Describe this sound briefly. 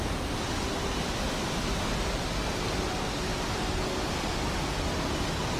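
Mountain stream water rushing over small waterfalls and cascades among granite boulders, a loud steady roar of white water.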